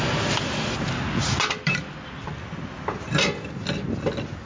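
Sharp metal knocks and clinks as a steel van wheel is fitted back onto the hub and its studs: a handful of single strikes, the loudest about one and a half seconds in and again about three and a half seconds in. A steady rushing background drops away after the first second and a half.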